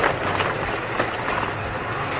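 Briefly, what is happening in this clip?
Small motorcycle engine running at low speed with road and wind noise picked up by a camera mounted on the bike.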